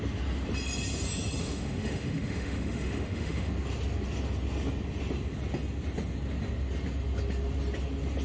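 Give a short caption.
Freight cars rolling past close by: a continuous heavy low rumble of steel wheels on rail with repeated clicking.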